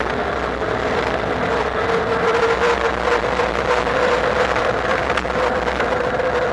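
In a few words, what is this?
e-bike motor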